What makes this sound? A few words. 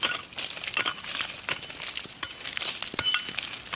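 hand pick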